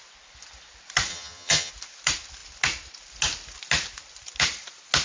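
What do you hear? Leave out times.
Chopping with a blade into wood.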